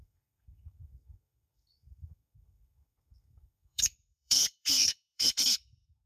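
Black francolin calling: a short note about four seconds in, then three loud, harsh notes in quick succession.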